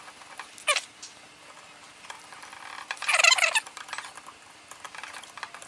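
Small metal clicks and clinks of a hex wrench and small bolts being worked into a gimbal cage frame. One sharp click comes about a second in, and a short rattle of clinks, the loudest part, comes around three and a half seconds in, with light ticks between.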